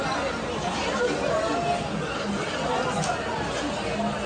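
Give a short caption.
Background chatter of many visitors in a busy indoor shop: overlapping voices at a steady level, no single voice standing out.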